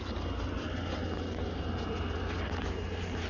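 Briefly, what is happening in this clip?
Subaru WRX STI's turbocharged flat-four engine idling with the air conditioning running: a steady low rumble, with a few faint clicks over it.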